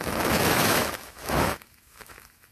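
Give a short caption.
Small Lhasa-Maltese dog sneezing and snorting through a congested nose: four noisy bursts of air.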